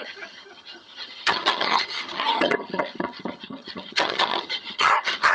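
Small white terrier barking in repeated sharp, irregular barks, with panting between them, as it lunges up at the person.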